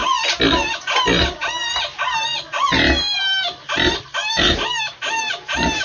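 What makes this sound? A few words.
pig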